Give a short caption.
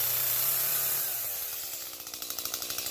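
Chainsaw cutting firewood.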